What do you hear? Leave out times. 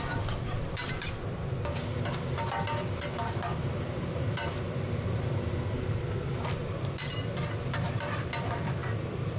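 Two metal spatulas scraping and clacking on a flat steel griddle while spicy stir-fried gopchang (pork intestines) sizzles, over a steady low hum.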